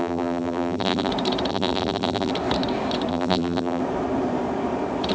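Jackhammer hammering in short bursts, distant and muffled: a run of rapid strikes about a second in, a few brief taps in the middle, and another run near the end, over a steady low hum.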